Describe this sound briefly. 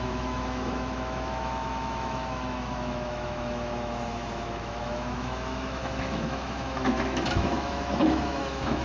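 Grapple truck's running engine and crane hydraulics whining, the pitch slowly rising and falling as the knuckle-boom lifts and swings a load of waste cardboard.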